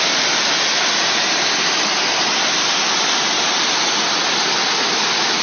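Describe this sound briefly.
Cascading waterfall rushing over rock, a steady loud roar of white water.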